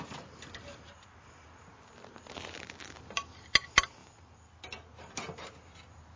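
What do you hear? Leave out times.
Metal spatula scraping along a grill grate and clinking against its bars while burgers are lifted off.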